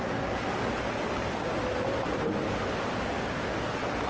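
Steady background hiss with no clear event, and a couple of faint short sounds about halfway through.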